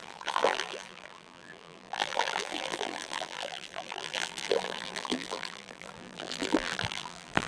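A hooked brook trout splashing at the surface of shallow water in irregular bursts, with a few sharp clicks near the end.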